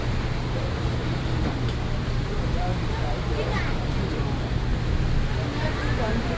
東港陸橋, 宜蘭市小東里 - In the bridge of the night market
Night market, In the bridge of the night market, Traffic Sound, Very hot weather